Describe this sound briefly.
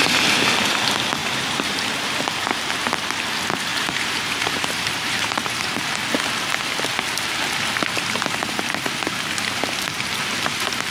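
Scattered water drops ticking irregularly onto surfaces over a faint steady hiss.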